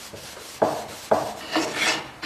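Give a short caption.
Cloth pad rubbing food-safe wax into a wooden board, a steady scuffing.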